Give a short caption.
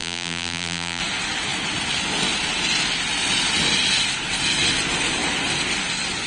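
High-pressure water jet from a pressure-washer lance blasting mud off a steel backhoe bucket: a steady spraying hiss that swells and dips as the jet sweeps across the metal.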